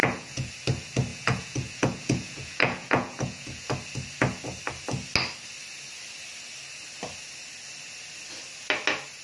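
Garlic cloves being pounded in a stone mortar with a pestle: steady thuds about four a second, stopping about five seconds in. A couple of brief clattering knocks follow near the end.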